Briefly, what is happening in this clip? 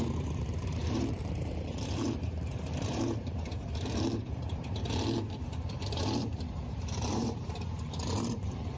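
Loud, rumbling engines of pro street muscle cars rolling slowly past one after another.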